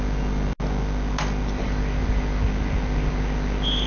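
Steady low electrical hum with hiss from the recording setup, cut out briefly by a dropout about half a second in. A single sharp keyboard click about a second in, and two short high-pitched beeps near the end.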